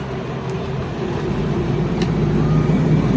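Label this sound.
vehicle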